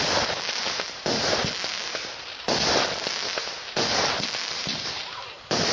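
A 25-shot combination firework cake firing: five sharp bangs, roughly one every second and a half, each trailing off over about a second.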